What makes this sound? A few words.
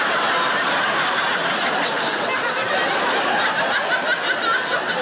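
audience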